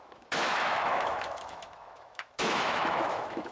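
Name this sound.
shotgun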